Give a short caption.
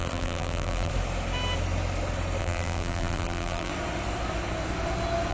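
Diesel engines of heavy road-construction machines, JCB backhoe loaders and a Mahindra motor grader, running steadily.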